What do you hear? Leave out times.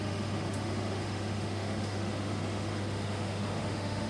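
Steady hum and whir of a running NOx gas analyzer's pump and fans, with a strong low hum underneath.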